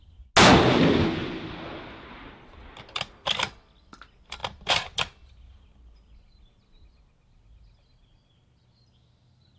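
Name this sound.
rifle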